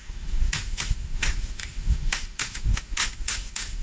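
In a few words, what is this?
bamboo chopping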